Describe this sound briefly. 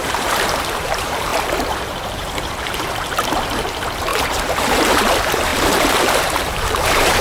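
Rushing, splashing water that swells louder and fades back several times.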